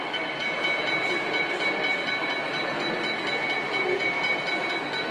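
O-scale (1/43) model diesel shunting locomotive running slowly with a wagon, giving a steady train-like running sound: several steady high whine tones with faint regular ticking, over a general hall hubbub.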